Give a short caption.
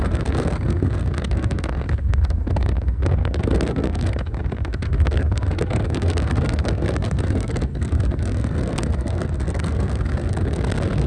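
A car driving: low engine and road rumble with wind on the microphone, swelling and easing several times.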